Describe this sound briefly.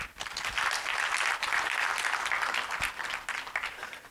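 Audience applauding.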